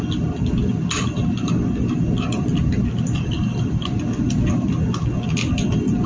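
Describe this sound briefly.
Scattered light clicks and taps of doll pieces being handled and fitted together.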